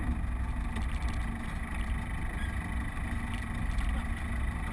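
Land Rover Defender engine running with a steady low rumble as the vehicle moves slowly along a rough track, with a few light knocks.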